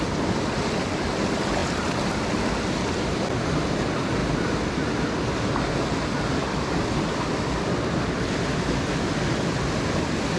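Creek water rushing steadily over a small rocky cascade and through the pool below it, a loud, even noise with no breaks.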